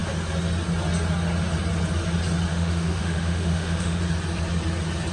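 Ship's machinery running with a steady low hum, with a brief click near the end.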